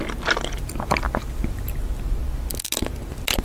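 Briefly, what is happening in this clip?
Close-miked chewing and biting of a gummy candy ball, with sharp wet crackles and crunches throughout.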